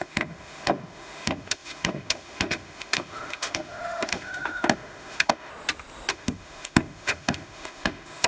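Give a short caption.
Rough-sawn wooden floor planks struck over and over with a steel hand tool.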